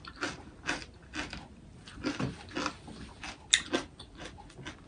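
A person chewing food: faint, short mouth clicks about twice a second.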